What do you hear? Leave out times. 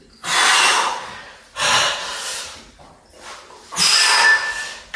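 A man breathing hard.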